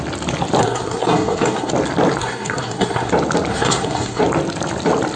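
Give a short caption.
Chicken pieces simmering in a sauce in a stainless steel pot, the liquid bubbling steadily while a spoon stirs them and knocks against the pot now and then.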